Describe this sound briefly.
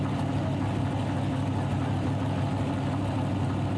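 Lifted mud truck engine revving as the truck drives through water and mud, its pitch rising and falling.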